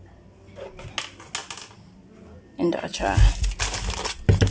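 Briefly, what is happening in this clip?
Thin plastic bags crinkling and rustling as they are handled and put down on a counter.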